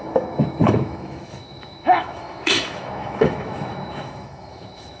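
Four sharp cracks or snaps, spread over a few seconds, the loudest a little under three seconds in, over a steady high tone.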